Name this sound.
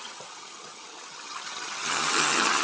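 ocean waves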